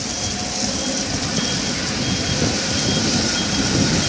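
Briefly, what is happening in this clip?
A tram backing up with its reversing warning beeper going.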